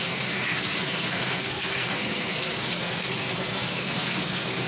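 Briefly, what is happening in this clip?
Fish bones and fish head sizzling steadily as they fry in oil in a stainless steel frying pan.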